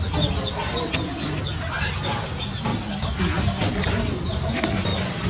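Chickens clucking and small birds chirping faintly in a yard, with a couple of sharp clicks about four and five seconds in.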